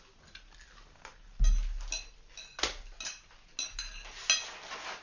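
Forks and spoons clinking and scraping against dinner plates in a series of sharp, ringing clinks, with one dull thump about one and a half seconds in.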